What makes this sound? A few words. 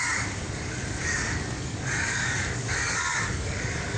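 crow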